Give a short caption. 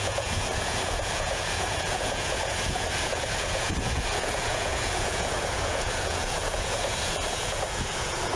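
Express passenger train hauled by a ZSSK class 350 electric locomotive passing close by at speed.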